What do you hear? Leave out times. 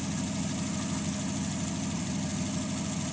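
A fuel-injected 320 cubic-inch Buick straight-eight racing engine idling steadily on its first run of the season.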